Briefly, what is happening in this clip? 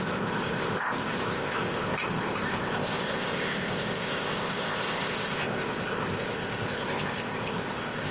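Tteokbokki simmering in a pan over a steady hum, with a few sharp clicks and two short bursts of hissing.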